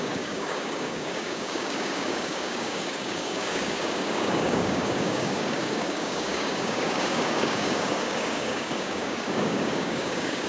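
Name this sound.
ocean waves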